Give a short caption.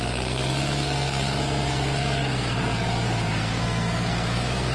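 Sonalika DI-750 III tractor's diesel engine working under load as it pulls a disc harrow through soil.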